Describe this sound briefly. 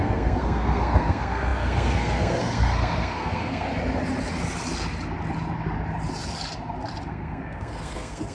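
Road traffic.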